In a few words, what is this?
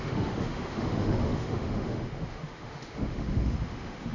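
thunderstorm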